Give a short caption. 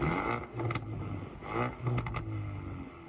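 Ford Mustang EcoBoost's 2.3-litre turbocharged four-cylinder idling through its active valve exhaust.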